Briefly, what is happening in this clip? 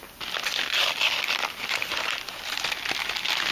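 Packaging crinkling and rustling in irregular bursts as a mailed package is handled and opened.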